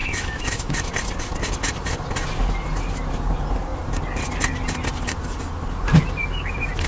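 Oil filter housing being screwed onto its threads by hand: faint, irregular scratching and light clicks, with one sharper knock about five and a half seconds in.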